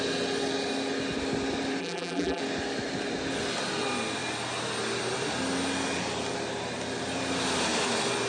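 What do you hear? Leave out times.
Sharp Twin Energy upright vacuum cleaner running on carpet: a steady motor hum and airflow rush whose pitch wavers up and down repeatedly as the load changes with the nozzle being pushed back and forth.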